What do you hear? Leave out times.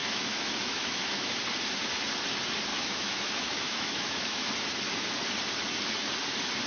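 Small waterfall pouring over a rock ledge into a shallow pool: a steady, even rush of falling water, mostly hiss with little deep rumble.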